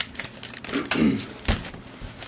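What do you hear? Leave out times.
Camera handling noise: irregular clicks, crackles and rustling as the camera is moved about.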